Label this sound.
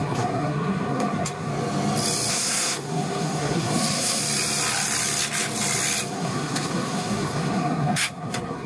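wood lathe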